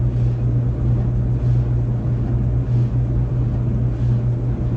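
Maytag Bravos clothes dryer running: a steady low motor hum under the even rush of the turning drum. It runs quiet, without squeaking, on a newly fitted drive belt and pulley kit.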